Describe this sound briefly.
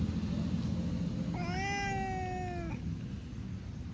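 Orange tabby cat meowing.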